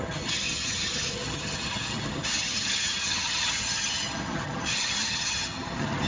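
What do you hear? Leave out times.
Norfolk Southern diesel locomotive's air horn sounding long blasts as a freight train passes, with the rolling noise of the cars and brief high wheel squeals in between.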